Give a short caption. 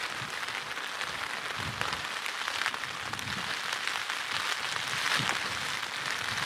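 A faint steady hiss.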